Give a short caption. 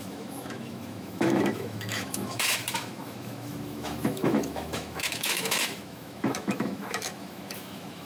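Metal tools and parts being handled.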